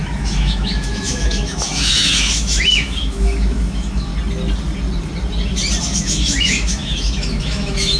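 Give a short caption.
Birds calling: scattered high chirps and short low soft notes, plausibly the broody hen clucking.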